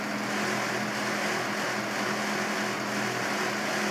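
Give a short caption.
Ford LN8000 hook truck's engine running to drive the Palfinger hooklift's hydraulics as a roll-off dumpster is jibbed back in and lowered onto the truck.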